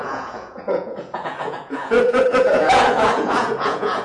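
A man laughing, quieter at first, then a louder run of pulsing laughter about one and a half seconds in.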